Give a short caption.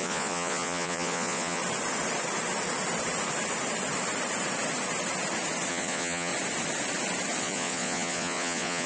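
Fast-flowing stream water rushing steadily over rocks, an even unbroken rush.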